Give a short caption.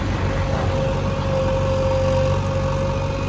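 JCB 3DX backhoe loader's diesel engine running steadily while the backhoe arm digs and lifts soil.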